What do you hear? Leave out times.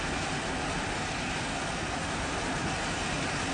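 Jet airliner engines at takeoff power.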